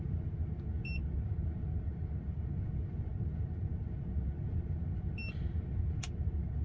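Handheld Autophix 7150 OBD2 scanner beeping twice as its keys are pressed, with a sharp click just after the second beep, over a steady low rumble.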